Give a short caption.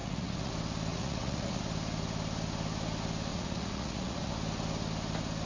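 Antique circular sawmill running loud and steady under load as its big blade cuts through pine.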